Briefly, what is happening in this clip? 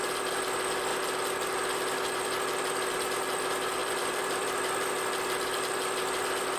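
Film projector running while it shows a silent home movie: a steady, unchanging mechanical whirr from its motor and film mechanism, with a few fixed tones in it.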